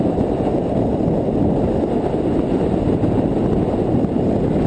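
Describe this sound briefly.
Wind buffeting a skier's camera microphone, a loud, steady rumble mixed with the scrape of skis on packed snow.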